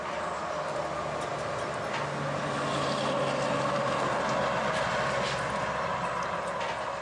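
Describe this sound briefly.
Saddled horse walking on a sand arena, its hoofbeats soft.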